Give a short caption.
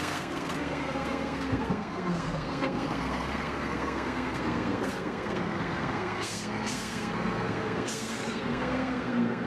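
Caterpillar wheel loader's diesel engine running and revving, its pitch rising and falling as it works, with repeated sharp clanks and hisses.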